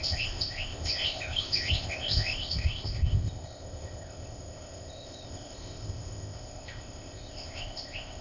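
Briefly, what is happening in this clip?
Tropical garden ambience: birds calling with quick repeated chirps over a steady high insect drone.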